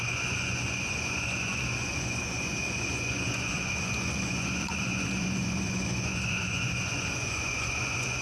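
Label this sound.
cricket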